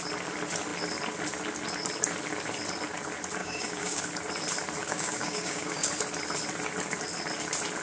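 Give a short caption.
Fish curry gravy boiling in a pan, a steady bubbling with scattered pops.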